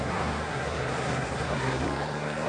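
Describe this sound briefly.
Hitachi RHN diesel railcar's engines revving up as it pulls away on the next track, the pitch climbing, dropping back and climbing again with each gear change, over a steady low diesel rumble.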